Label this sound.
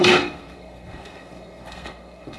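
cookware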